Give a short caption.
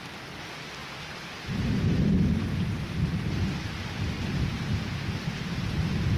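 Steady rain falling on standing water and leaves.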